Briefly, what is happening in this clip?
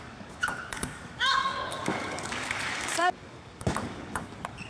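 Table tennis rallies: the plastic ball clicks sharply and irregularly off bats and table.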